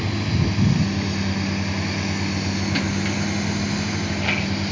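Hydraulic excavators' heavy diesel engines running at work: a steady low engine drone that settles into an even hum about half a second in.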